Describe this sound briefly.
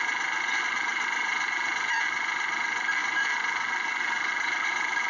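Steady driving noise of a car, engine and tyres on the road heard from inside the cabin, with a constant high whine running through it.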